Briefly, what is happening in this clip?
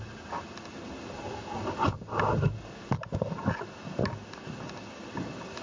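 Footsteps and handling knocks from someone walking through a building while carrying a handheld camera. The sounds are uneven.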